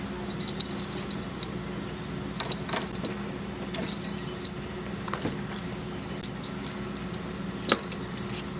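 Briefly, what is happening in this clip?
Pump on a fuel filtration cart running with a steady hum. Scattered metallic clicks and knocks from hoses and fittings being handled sit over it.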